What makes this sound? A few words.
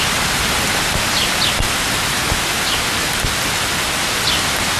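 rain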